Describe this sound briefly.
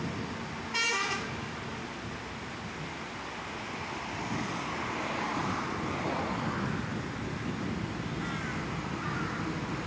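Road traffic: vehicles running past with occasional horn toots.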